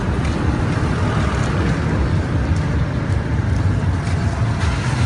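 Steady street background noise: a low, even rumble of passing traffic, with a few faint clicks.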